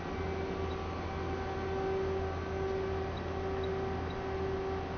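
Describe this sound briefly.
Okuma LC20 CNC lathe powered up and humming steadily, a constant mechanical drone with a few fixed tones. A few faint short high beeps come from keys being pressed on its control panel.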